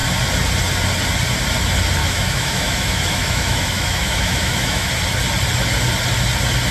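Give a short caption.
Steady low engine-like rumble under a faint even hiss.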